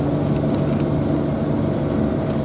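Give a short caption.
Two cats crunching dry kibble from food trays: many small, irregular, sharp crunches. Under them runs a steady mechanical hum with a few fixed tones.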